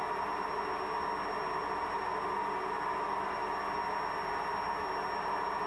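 Koenic front-loading washing machine running with a loud, steady grinding drone and a steady whine over it: the noise of a failed drum bearing.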